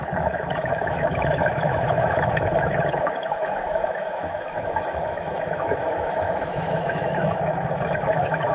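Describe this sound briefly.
Scuba regulator breathing heard underwater.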